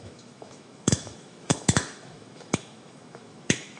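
About six short, sharp clicks and knocks, irregularly spaced, starting about a second in, with the last one near the end, over quiet room tone.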